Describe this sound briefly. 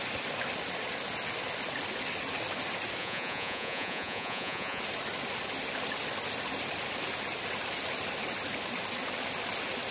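Floodwater spilling over a low ledge in a close, steady rush and splash.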